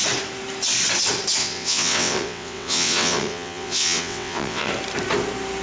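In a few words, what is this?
packaging machine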